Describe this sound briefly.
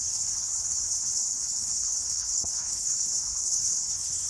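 A steady, high-pitched drone of insects chirring in the trees, unbroken throughout, with a low rumble underneath.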